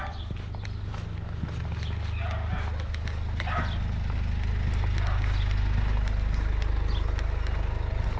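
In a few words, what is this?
footsteps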